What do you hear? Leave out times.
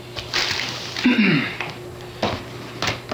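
Cardboard camcorder box handled on a wooden tabletop: rustling and scraping.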